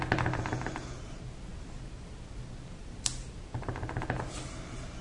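A small stamp tapped quickly and repeatedly on an ink pad, then a single sharp click about two and a half seconds in as it is set down, followed by another quick run of taps: inking and stamping small foliage images onto cardstock.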